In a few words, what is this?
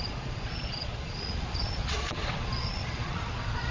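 arrow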